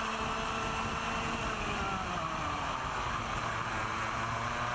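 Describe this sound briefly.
Vortex ROK 125 cc two-stroke kart engine at racing speed, its pitch falling as it slows for corners and rising again as it accelerates out, several times over.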